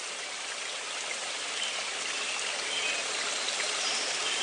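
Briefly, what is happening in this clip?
A stream running steadily.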